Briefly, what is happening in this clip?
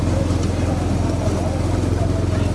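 Motor vehicle engines running steadily alongside a bullock cart race, under voices calling out.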